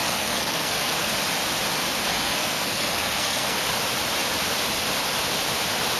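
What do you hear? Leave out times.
River water rushing down through a narrow rock gorge in cascades and falls: a loud, steady, unbroken roar of white water.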